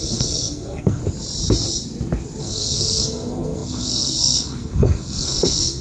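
Insects singing in a pulsing chorus, a high buzz swelling and fading about once a second, with a few footsteps of someone walking along a trail.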